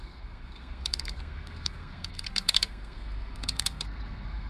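Red plastic tamper-evident ring on a Castrol oil bottle cap being torn off by hand, making about four short clusters of sharp plastic clicks and snaps.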